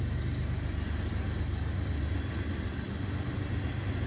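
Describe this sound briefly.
Union Pacific freight train rolling past close by.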